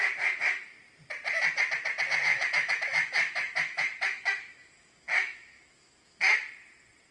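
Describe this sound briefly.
DRC Harlot acrylic duck call blown as a mallard hen.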